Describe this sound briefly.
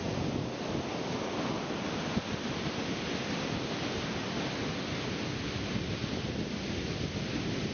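Black Sea surf breaking on a sandy beach.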